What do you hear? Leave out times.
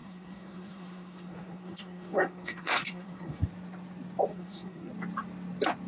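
Screwdriver tip working the screws of a rusty sheet-metal panel: scattered small clicks and scrapes of steel on metal.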